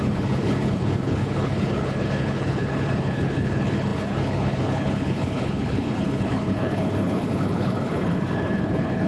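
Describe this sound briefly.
Helicopter engine and rotor running steadily as the helicopter takes off and climbs away, heard from inside the cabin: a loud, even drone with steady whining tones on top.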